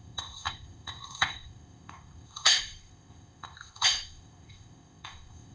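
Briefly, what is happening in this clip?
Kitchenware clinking.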